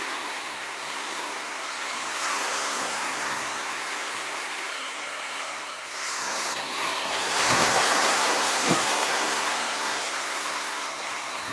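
Small sea waves washing in over a pebble shoreline, a steady rush of water that swells into a louder surge a little past the middle.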